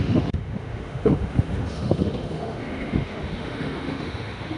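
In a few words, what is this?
wind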